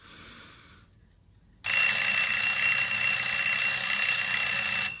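Antique brass carriage clock's alarm ringing rapidly and continuously for about three seconds, starting about two seconds in, then stopping.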